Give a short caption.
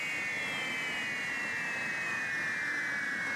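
Several carretilles, correfoc spark-fountain fireworks fixed on a pole-mounted cross frame, burning together: a steady rushing hiss with a shrill whistle that slides slowly downward in pitch.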